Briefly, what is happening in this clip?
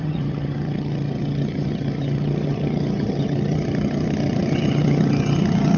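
A motor vehicle's engine running as it approaches, growing steadily louder.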